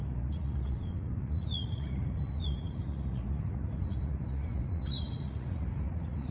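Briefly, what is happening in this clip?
Birds chirping: many short, high, falling chirps, a little apart, over a steady low rumble.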